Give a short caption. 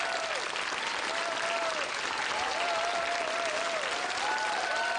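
Studio audience applauding steadily, with cheering voices over the clapping.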